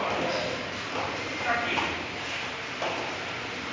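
Voices calling out in a large gym hall, with bare feet shuffling and slapping on foam mats as two sanda fighters move around each other.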